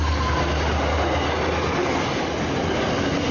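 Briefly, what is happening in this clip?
Diesel train passing close by: the horn sounds and drops in pitch as the locomotive goes past, over the engine's low drone.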